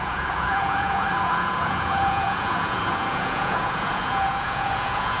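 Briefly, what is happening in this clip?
Several fire engine sirens on an emergency run, fast yelping sirens overlapping one another.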